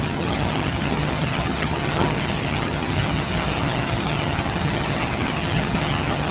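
Outdoor ambience at a garden fishing pond: a steady hiss, with a few soft low knocks and faint bird chirps.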